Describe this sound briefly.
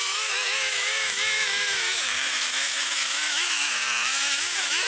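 Small petrol engine of lawn-care equipment running continuously, its pitch wavering up and down.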